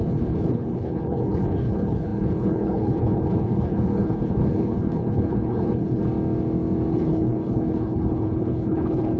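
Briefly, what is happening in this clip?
Airbus A330-900's Rolls-Royce Trent 7000 turbofan engines running at takeoff power during the takeoff roll, heard inside the cabin beside the engine. It is a loud, steady rush of noise with several steady humming tones.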